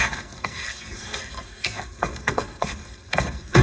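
Wooden spoon stirring and scraping diced apples in a thick, sticky glaze in a nonstick frying pan: a run of uneven scrapes and knocks, loudest near the end.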